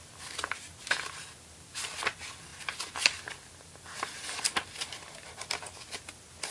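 Pages of an old paperback picture book being turned and handled by hand: a run of soft, crisp paper rustles and flicks, a few every second.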